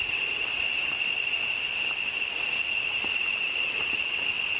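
Loud, steady drone of rainforest insects: one high pitch held without a break. A few faint footsteps scuff on the dirt trail.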